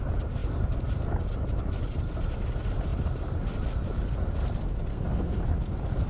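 Wind buffeting the camera microphone, a steady low rumble of rushing air of the kind heard in flight under a paraglider.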